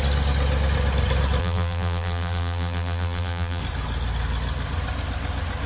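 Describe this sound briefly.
1963 Chevrolet Corvette fuel-injected 327 V8 idling just after a cold start, a steady low rumble.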